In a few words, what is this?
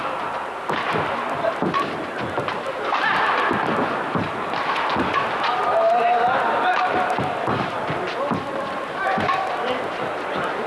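badminton racket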